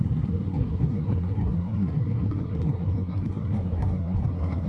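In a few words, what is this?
motorcycle exhaust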